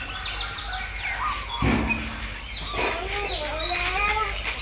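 Birds chirping and calling in short bursts, with a single knock about two seconds in.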